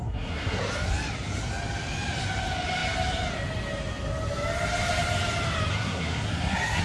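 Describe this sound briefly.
Five-inch FPV freestyle quadcopter's brushless motors (Johnny FPV 2306 2250kV) whining in flight, the pitch sliding up and down as the throttle changes.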